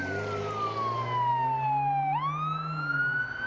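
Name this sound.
police siren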